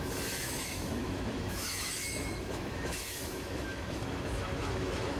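Loaded freight train flatcars rolling past close by: a steady rumble of steel wheels on rail, with two bursts of high-pitched wheel squeal in the first three seconds.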